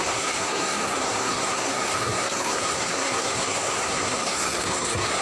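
Heavy typhoon rain pouring down steadily, really loud, as an even noise with no letup.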